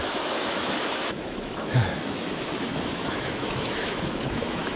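Shallow, rocky river riffle rushing steadily over stones, heard close up.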